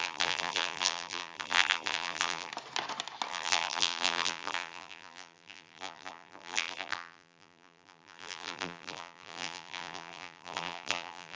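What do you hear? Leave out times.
Cardboard and paper rustling and tearing as a Calbee Jagariko snack box is torn open along its top and its inner wrapper is pulled apart. The noise comes in loud spells.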